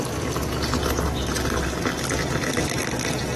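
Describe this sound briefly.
Hot water pouring from a kettle into a mug over a tea bag: a faint, steady splashing trickle.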